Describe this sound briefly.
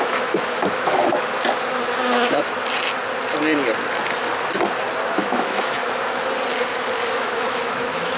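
Honeybee colony buzzing in a steady hum around an opened hive.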